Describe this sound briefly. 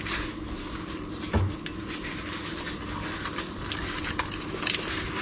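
Gloved hands handling and rolling a flatbread wrap.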